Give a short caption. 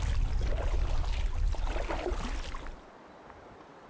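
Water splashing and gurgling over a heavy low rumble, with scattered small clicks.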